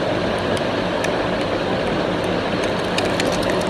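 Steady background hum and hiss, with a few faint light ticks as a small die-cast toy car is turned over in the fingers.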